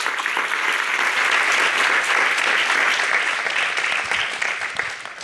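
Audience applause in a large hall. It starts at once, holds steady, then dies away over the last couple of seconds.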